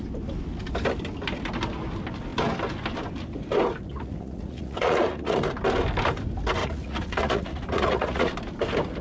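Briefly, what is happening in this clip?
Water lapping and splashing against the hull of a small fishing boat.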